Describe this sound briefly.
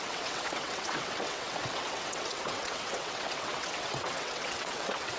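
Gentle rain falling steadily: an even hiss of rainfall with individual drops tapping at irregular moments.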